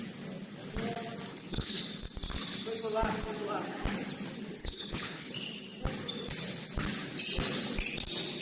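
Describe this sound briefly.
Basketball game in play: a basketball bouncing on the court in irregular thumps, mixed with high-pitched sneaker squeaks.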